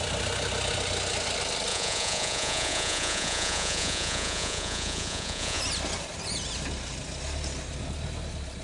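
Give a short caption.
Idling vehicle engine with a steady low rumble under water sloshing as elephants wade through a flooded stream.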